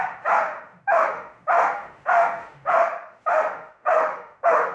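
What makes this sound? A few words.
dog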